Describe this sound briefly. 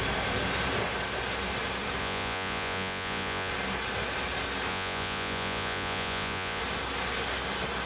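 Ex-Canadian National 0-6-0 steam locomotive standing still, giving off a steady hiss of escaping steam.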